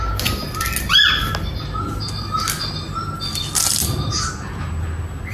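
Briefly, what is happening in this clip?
Cockatiels calling.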